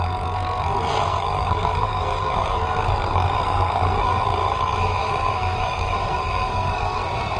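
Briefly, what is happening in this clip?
Steady road and wind noise of a bicycle ride, picked up on the ride: a continuous low rumble and hum.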